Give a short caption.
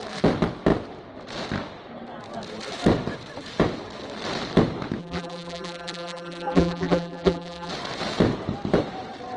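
Fireworks display: aerial shells bursting overhead in a rapid, unbroken barrage of bangs.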